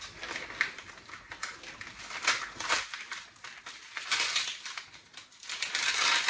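Wrapping paper crinkling and rustling in irregular short bursts as a small wrapped parcel is opened by hand.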